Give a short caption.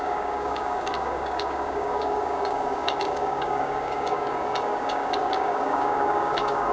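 Underwater sound picked up by a camera on the seabed: faint, irregular clicking and crackling over a low hiss.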